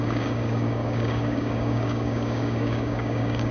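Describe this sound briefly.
A person eating pomegranate arils with a metal spoon from a ceramic bowl: quiet chewing and crunching, with a few sharp clicks of the spoon against the bowl. A steady low hum runs underneath.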